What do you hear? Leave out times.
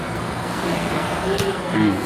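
Brief, low voice fragments over a steady background noise.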